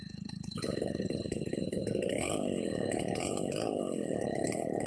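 Stihl chainsaw idling, then opened up to full throttle about a second in and cutting into a hardwood timber slab, its engine pitch dipping and rising as the chain bites.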